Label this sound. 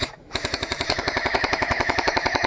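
airsoft gun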